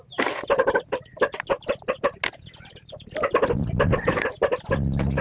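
A chicken clucking in a quick run of short notes for a few seconds, then low rustling handling noise as the soil-filled basin is moved.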